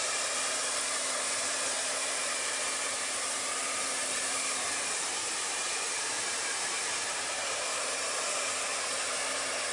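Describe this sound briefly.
Handheld hair dryer blowing on wet hair: a steady rushing hiss with a faint steady hum beneath it.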